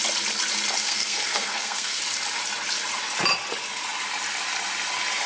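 Kitchen faucet running a thin stream of hot water into a plugged sink basin as it fills, a steady splashing hiss. There is a single short knock about halfway through.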